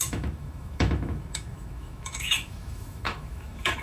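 Metal tools clinking and knocking against the flywheel and crankshaft end of a Briggs & Stratton small engine: several separate sharp clicks, with a duller thump about a second in.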